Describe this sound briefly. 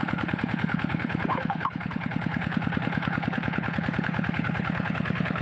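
Small stationary engine driving an irrigation water pump, running steadily at a constant speed with a rapid, even pulse.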